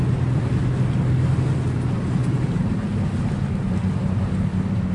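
A boat's engine running steadily as the boat moves along, its low hum stepping up to a slightly higher note about three seconds in, with wind on the microphone.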